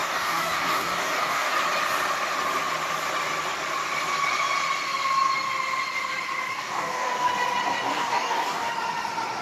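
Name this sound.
subway train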